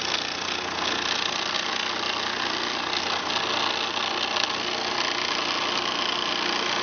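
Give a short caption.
Nibbling machine running.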